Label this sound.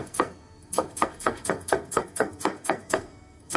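knife chopping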